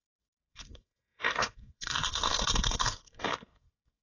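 Two dice rattling and clattering as they are rolled onto a game sheet in a binder: a few light clicks, then about a second of rapid clattering starting about two seconds in, with one last click after it.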